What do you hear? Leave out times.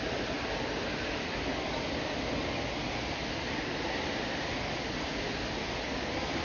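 Steady mall-atrium ambience: a constant hiss of water splashing from an indoor fountain's jets, over the hum of air handling.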